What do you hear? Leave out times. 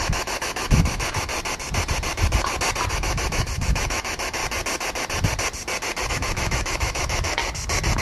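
Ghost box (spirit box) sweeping radio stations, giving a hiss of static chopped into rapid pulses while it waits for an answer to a spoken question.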